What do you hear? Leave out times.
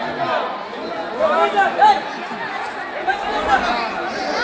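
Several people's voices talking over one another in continuous, overlapping chatter.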